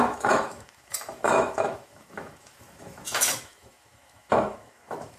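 Kitchen utensils and cookware clinking and knocking: a handful of sharp metallic knocks at uneven intervals, each ringing briefly.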